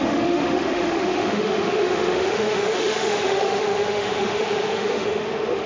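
A pack of winged micro sprint cars racing on a dirt oval, their engines running at high revs under the arena roof, several engine notes overlapping and gliding slightly. The sound grows brighter about three seconds in as the field passes nearest.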